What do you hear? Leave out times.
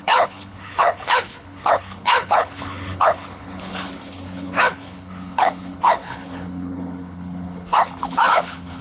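French bulldog puppies barking over and over, short sharp barks at irregular intervals.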